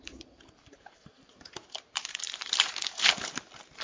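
A hockey card pack wrapper being torn open and crinkled. There are a few light crackles, then a dense spell of crinkling over the last two seconds.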